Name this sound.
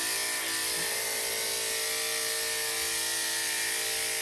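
dog clippers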